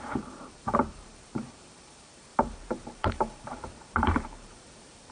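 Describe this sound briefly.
Sharp knocks and clattering bumps on a plastic fishing kayak, coming in several clusters with dull low thuds among them.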